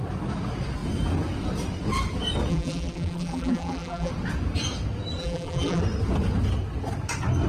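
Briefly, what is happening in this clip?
Interior running noise of a CFM D1M diesel multiple unit: a steady low rumble with frequent knocks and rattles from the cars and gangway.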